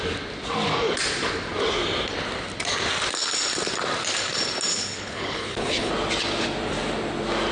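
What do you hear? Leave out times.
Heavy stone thuds and knocks of Atlas stones on the floor and loading platform, echoing in a large metal-walled hall.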